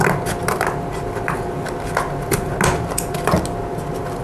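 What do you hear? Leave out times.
Scissors snipping through a cardboard mailer package, with irregular bursts of clicks, crinkling and tearing as the packaging is cut and pulled open. A steady faint hum runs underneath.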